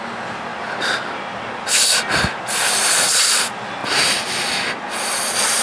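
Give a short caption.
A person working out on the floor: a series of hissing breaths and rustles.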